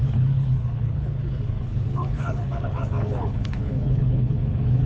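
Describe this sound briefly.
Engines and exhausts of modified cars running with a steady low drone as they drive out slowly one after another.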